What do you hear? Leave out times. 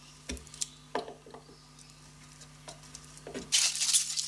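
Aluminium foil being crinkled and pressed into the bore of a cast aluminium wheel guard, with clinks of the metal casting on the bench.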